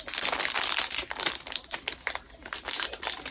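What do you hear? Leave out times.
Plastic packaging of braiding-hair packs crinkling and crackling in irregular bursts as it is handled.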